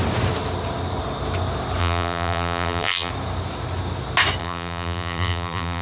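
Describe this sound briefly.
Stew simmering in an aluminium mess tin on a small gas camping burner: a steady low rumble with a few sharp ticks and clinks.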